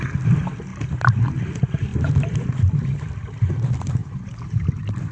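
Muffled underwater sound in a swimming pool, heard through a submerged camera: a steady low rumble of moving water with scattered small clicks as swimmers kick past.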